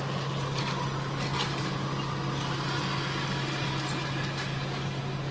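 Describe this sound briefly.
Radio-controlled model semi-truck towing a loaded trailer, driving steadily: a constant low hum with faint motor whirring, and a few light clicks and knocks.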